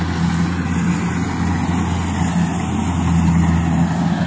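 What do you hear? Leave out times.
Rice combine harvester's diesel engine running steadily up close: a loud, even low drone.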